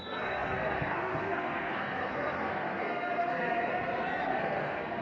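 A high, steady signal tone sounds for about a second, marking the end of a wrestling period, then overlapping spectator chatter carries on in a large gym.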